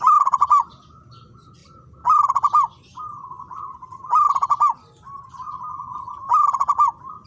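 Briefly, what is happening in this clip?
Zebra dove singing steadily.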